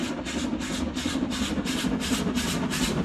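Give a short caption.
A steam locomotive working hard.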